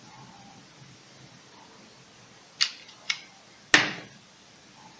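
Automatic self-adjusting wire stripper working on a thin power-cord wire: two light clicks, then a loud sharp snap about four seconds in as the jaws release.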